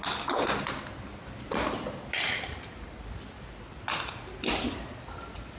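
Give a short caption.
Hard jai alai ball striking the fronton's front wall and floor during a rally: a series of sharp, echoing cracks at uneven intervals.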